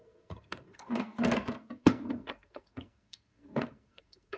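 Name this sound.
vacuum cleaner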